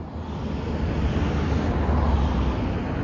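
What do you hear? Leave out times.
Road traffic going by.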